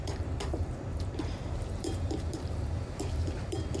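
Wooden chopsticks mixing sauced instant noodles on a ceramic plate: soft wet squishing with irregular light clicks of the chopsticks against the plate.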